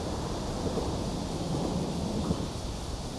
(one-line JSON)
{"title": "Zhongli Dist., Taoyuan City - traffic sound", "date": "2017-07-28 07:03:00", "description": "Cicada cry, traffic sound, Under the highway, Zoom H2n MS+ XY", "latitude": "24.97", "longitude": "121.22", "altitude": "121", "timezone": "Asia/Taipei"}